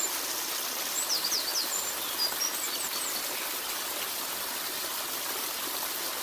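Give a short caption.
Steady rushing and trickling of a flowing stream, with a few short bursts of high chirping.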